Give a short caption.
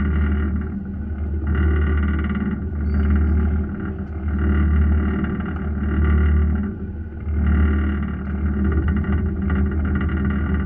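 Fishing boat's engines running steadily.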